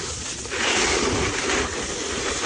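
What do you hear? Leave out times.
Wind rushing over the microphone during a fast run down a groomed ski slope.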